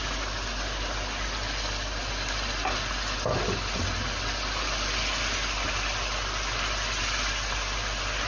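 Chicken, onion and capsicum curry sizzling steadily in a frying pan. Tomatoes and green chillies go in, with two short knocks a little past two and a half seconds in.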